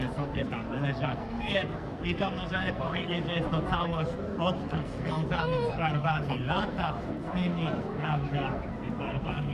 Szreniawa, National Museum of Farming - beer festival
two presenters on stage explain the different colors beer can have and what it means for the flavor and type. plenty of people occupying the lawn, enjoying warm spring sunday and their beer they got at the stalls around the lawn.